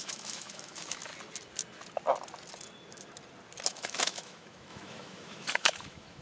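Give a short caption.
A wet cast net rustling and live fish flapping and slapping in it as the fish are pulled free by hand, in several short irregular bursts.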